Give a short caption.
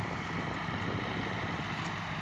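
Ford farm tractor engine running steadily while driving a 6-foot rotary brush hog mower through grass.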